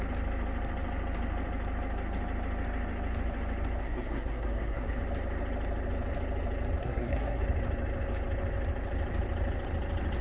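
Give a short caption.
Vehicle engine idling steadily, with a constant low rumble.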